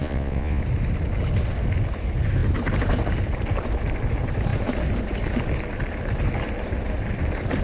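Wind buffeting the microphone as a mountain bike rolls down a dirt trail, with a steady rumble of tyres and scattered small rattles and clicks from the bike.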